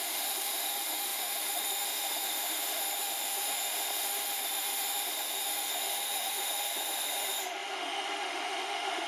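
Metal lathe running with a twist drill pressed against the end of a spinning hardened steel arbor, the bit rubbing with a steady high squeal instead of cutting: the arbor is too hard to drill. The highest part of the squeal drops out about seven and a half seconds in, and the sound dies away at the very end as the lathe stops.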